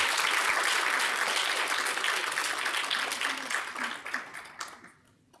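An audience applauding, the clapping thinning out and dying away about five seconds in.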